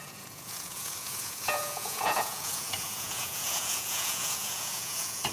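Vegetables and Tonkin jasmine flowers stir-frying in a pan over high heat: a steady hissing sizzle that grows louder about half a second in and again about one and a half seconds in. A few sharp clinks of a utensil against the pan ring briefly.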